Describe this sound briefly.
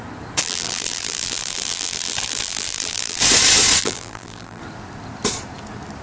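Intelagard Macaw Backpack compressed-air foam unit discharging pepper-spray foam through its fan nozzle.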